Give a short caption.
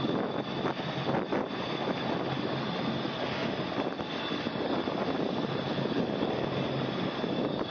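Jet ski running steadily under way over open water, its engine noise mixed with water rushing along the hull.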